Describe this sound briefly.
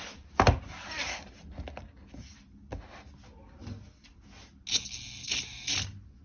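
Kyosho Mini-Z Buggy RC car's small electric motor whirring in repeated short bursts of throttle, its wheels spinning free with the chassis propped up off the table.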